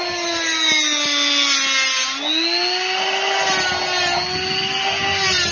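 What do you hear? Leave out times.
Handheld die grinder with a small mounted point grinding metal inside a bore. It gives a high whine that sags in pitch as it is pressed into the work and rises again when eased off, several times over, with a grinding hiss.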